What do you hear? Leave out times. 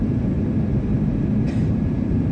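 Steady cabin noise inside an Airbus A319-112 on its approach: the hum of its CFM56 jet engines and the rush of air over the fuselage, with a thin steady whine and a few light clicks.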